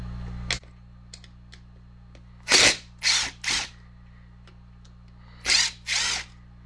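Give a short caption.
Ridgid cordless driver running in about nine short trigger bursts, mostly in pairs with the last one longer, backing screws out of a Craftsman electric chainsaw's plastic housing to free the motor.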